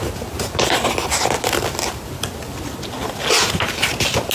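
Pages of a picture book being turned by hand: a few soft, short paper rustles and brushes, the loudest about three and a half seconds in.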